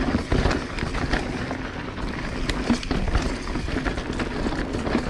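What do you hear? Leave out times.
2022 Transition Sentinel full-suspension mountain bike being ridden along a dirt trail: steady tyre and trail noise with many short, sharp knocks and rattles scattered through it.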